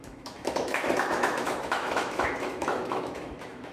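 A small group of people clapping in a room. It swells about half a second in and fades toward the end.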